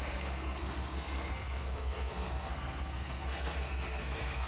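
Low, fluctuating rumble of a longtail boat engine running, over a steady high-pitched insect drone.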